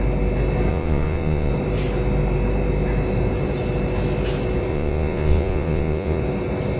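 Steady machine-like hum with a low rumble, as from a fan or air conditioner, with a few faint soft clicks from handling.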